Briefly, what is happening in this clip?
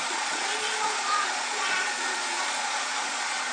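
Handheld hair dryer running steadily, blowing hot air onto a row of wax crayons to melt them.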